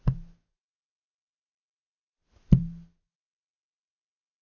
Book Pack
The sounds of a large leatherbound book.
Actions:
1. Picking up
2. Flipping page one by one
3. Flipping through multiple pages
4. Closing the book
book, closing, page, pick, turn